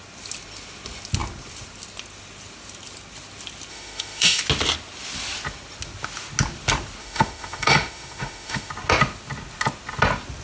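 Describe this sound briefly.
Irregular metallic clicks, clinks and knocks of steel parts and tools being handled and fitted on a Boxford lathe headstock during reassembly, some with a brief ring.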